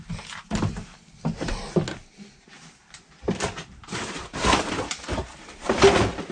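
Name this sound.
footsteps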